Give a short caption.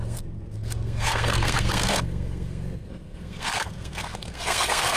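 Plastic toy cars cracking and crunching as a car tyre rolls over and crushes them: several separate bursts of snapping and scraping plastic.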